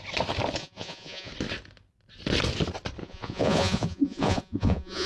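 Paper pattern envelopes and packaging being handled and shuffled on a table: irregular rustling and crinkling, with a short lull about two seconds in and a bump of something set down near the end.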